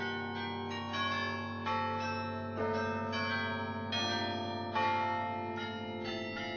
The bells are rigning every 14min with different sounds.
Brugge, Belgium, 8 October 2016